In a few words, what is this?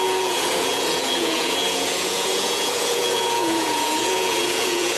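vacuum cleaner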